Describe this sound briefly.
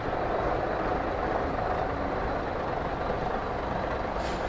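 Diesel engines of vintage buses and coaches running and manoeuvring at low speed. Over them come short hisses of air brakes letting off air.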